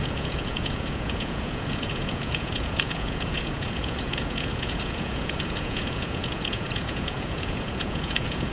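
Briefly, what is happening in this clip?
Underwater reef ambience heard through a camera housing: a dense, steady crackle of tiny clicks, with a few louder single clicks.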